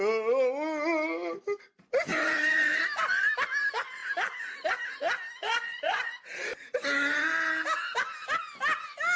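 Hearty laughter in long runs of rapid pulses, with short breaks about one and a half seconds in and again about six and a half seconds in.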